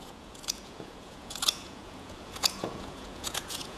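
WORKPRO W015023 8-inch stainless-steel multi-purpose scissors cutting through corrugated cardboard: about five short, crisp snips, roughly a second apart.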